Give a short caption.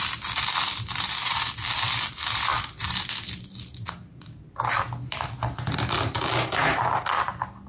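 Hook-and-loop fastener between the halves of a plastic toy star fruit being pulled apart: two long ripping rasps.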